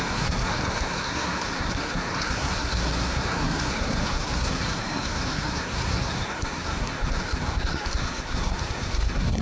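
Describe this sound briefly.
Cordouan HM 1100 ultralight landing: the engine at low power and air rushing past the wing-mounted microphone on final approach.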